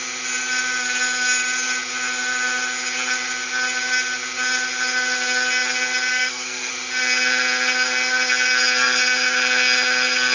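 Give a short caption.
Handheld rotary tool with a small diamond burr running at speed, lightly grinding the edge of a port inside a chainsaw cylinder to deburr it. A steady high motor whine with a grinding hiss that swells and fades as the bit touches the metal.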